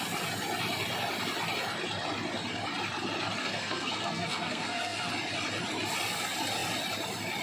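Plasser RM80-92U ballast cleaning machine at work: a steady, dense mechanical din of its engines, screening unit and conveyors churning and shifting stone ballast.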